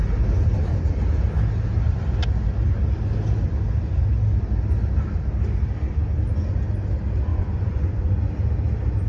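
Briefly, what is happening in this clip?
Freight cars rolling past on the rails: a steady low rumble of wheels on track that slowly fades as the train moves away.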